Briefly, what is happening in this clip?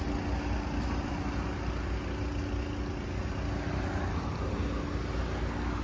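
A car engine idling steadily: an even, unchanging hum.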